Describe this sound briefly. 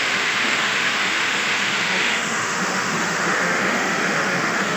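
Railway ballast regulating machine at work.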